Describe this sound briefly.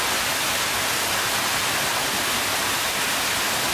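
A steady, even hiss with no distinct events in it.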